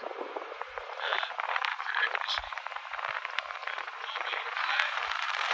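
RV ceiling air-conditioner/heater unit's blower running, a steady rush of air that grows louder over the last second or so, with a few light clicks.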